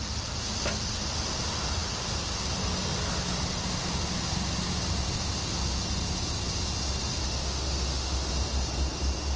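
Steady hiss with a low rumble of wind on the microphone, turning gustier near the end, and one faint click about half a second in.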